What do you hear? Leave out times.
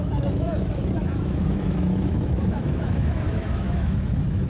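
Pickup truck's engine running close by, a loud steady drone, with men's voices talking and calling over it.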